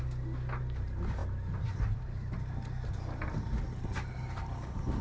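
Charter fishing boat's engine idling, a steady low hum, with scattered clicks and knocks from gear on deck.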